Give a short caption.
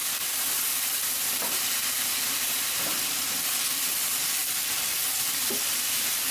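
Shiitake, enoki and green onion sizzling steadily as they are stir-fried in a nonstick frying pan, with scattered clicks of wooden chopsticks striking the pan.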